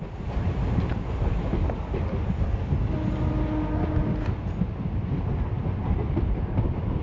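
A passenger train running at speed, heard from a coach window: a steady rumble from the wheels with sharp clicks over the rail joints. A short horn tone sounds briefly a little before halfway through.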